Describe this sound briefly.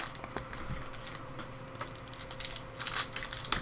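Foil wrappers of Topps Chrome baseball card packs being torn open and crinkled by hand, in irregular bursts of crackling.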